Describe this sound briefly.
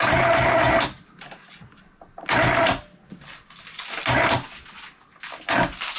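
Small electric household sewing machine stitching in four short runs.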